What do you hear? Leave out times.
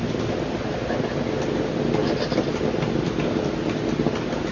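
Two Hexbug Nano vibrating micro-robots buzzing steadily, their vibration motors running and their small legs skittering over a wooden board, with a few brief clicks and scratchy bursts from time to time as they knock against the Lego Duplo bricks.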